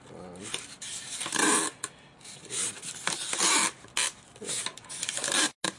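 Strong clear tape being pulled off its roll and wrapped around a Styrofoam-filled plastic coat hanger blade. It makes a string of short, noisy rasps, roughly one a second, in the latter part.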